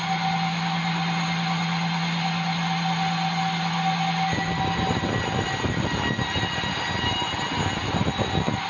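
Sawmill band saw headrig running with a steady high hiss and hum while sawing red meranti timber. About four seconds in, a rough low rumble sets in for about four seconds, then stops.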